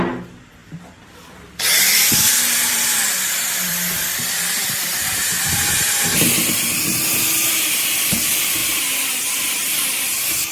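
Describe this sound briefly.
Electric angle grinder with a red abrasive disc running against the rusty steel base of a hydraulic jack, stripping rust.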